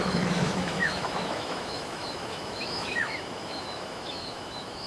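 Bush ambience: a steady high insect trill pulsing about twice a second, with two short falling bird chirps, about a second in and about three seconds in. A low hum fades out in the first second.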